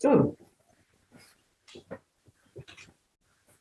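A dog whining briefly at the start, one short pitched cry falling in pitch, followed by a few faint light taps.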